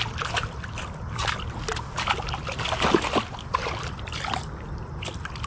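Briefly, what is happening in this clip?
Water splashing and sloshing in many short, irregular bursts as a hooked largemouth bass thrashes at the surface beside the kayak and a hand reaches in to grab its lip.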